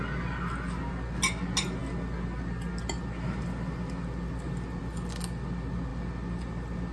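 Forks clinking and scraping against dinner plates during a meal: a few sharp clinks, two close together about a second in and a couple more later, over a steady low hum.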